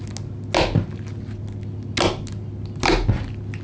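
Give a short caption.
Hands squishing and pressing a juicy jelly slime, giving sharp irregular pops and clicks as trapped air bursts, over a low steady hum.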